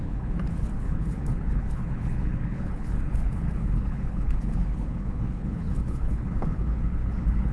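Knife slicing through a whole snapper's scaled skin and flesh on a wooden cutting board: soft scratching and faint clicks, with a sharper tick about half a second in and another near the end, over a steady low hum.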